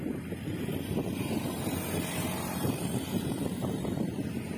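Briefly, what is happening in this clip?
Wind buffeting the microphone over the engine and road noise of a moving vehicle, steady and loud throughout.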